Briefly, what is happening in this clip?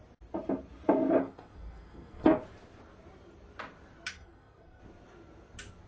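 Scattered clicks, knocks and rustles of an over-the-door shoe organizer being hung on a door, its hooks knocking against the top of the door.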